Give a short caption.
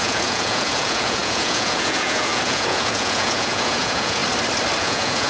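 Erie steam shovel at work: its steam engine chuffing and hissing with mechanical clatter as the dipper digs, lifts and swings.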